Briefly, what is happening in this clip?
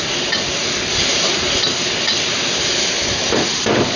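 Chicken and broth sizzling hard in a wok on high heat as the broth boils down.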